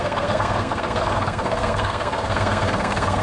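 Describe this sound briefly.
A heavy diesel engine idling steadily, with a dense, even clatter.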